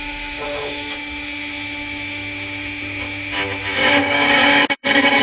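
High-speed rotary tool with a small cut-off disc starting up and running with a steady whine, then cutting into the fuel tank strap, louder and coarser from about three and a half seconds in. The sound cuts out for an instant just after five seconds, then carries on.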